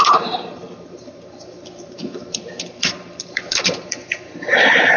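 Small screwdriver backing out the tiny screws that hold a laptop LCD panel to its metal mounting bracket: a click at the start, a quiet stretch, then scattered light metallic clicks and ticks from about two seconds in, and a short rustle near the end.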